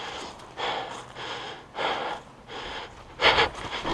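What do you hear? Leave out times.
Heavy breathing close to the microphone, a run of short puffs of breath.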